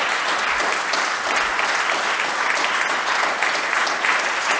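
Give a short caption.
Audience applause, a dense steady clapping that goes on throughout.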